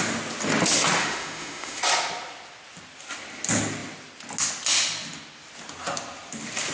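Plastic knocks and clicks from a Bosch GAS 15 vacuum hose and its adapter being handled and pushed onto a mitre saw's dust port: a handful of sharp, irregularly spaced knocks with rustling handling between.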